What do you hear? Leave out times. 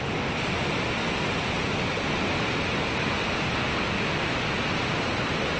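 Muddy flash-flood torrent rushing, a loud, steady wash of churning water.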